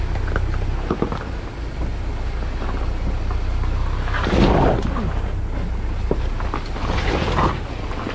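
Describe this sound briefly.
Off-road 4x4 engine running steadily at low revs.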